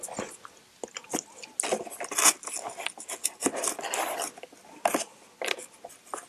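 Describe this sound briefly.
Close-miked chewing and wet mouth sounds of someone eating soft mango mochi ice cream: many small clicks and smacks, with several louder stretches of chewing.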